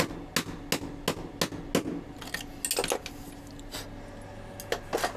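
Repeated hammer strikes knocking a new 6004 ball bearing down into its seat in a wet grinder's housing, about three sharp blows a second, then a pause and a few more taps near the end.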